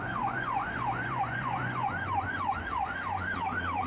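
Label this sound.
siren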